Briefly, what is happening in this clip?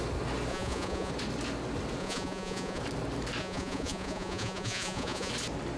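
Bakery food-prep handling sounds: a string of short, sharp swishes.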